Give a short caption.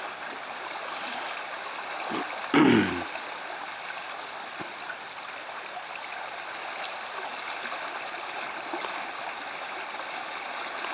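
Steady rush of a river's current flowing over a shallow riffle.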